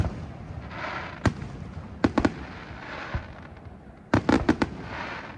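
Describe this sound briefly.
Aerial firework shells bursting in the sky: a string of sharp bangs, some coming in quick clusters of several cracks, each trailing off in a rumbling echo.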